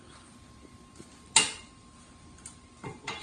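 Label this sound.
lug nuts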